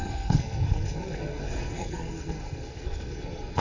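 Volleyball being struck by hands and arms during a rally: a sharp hit about half a second in and a louder one near the end as a player attacks at the net, over a steady murmur of spectators' voices.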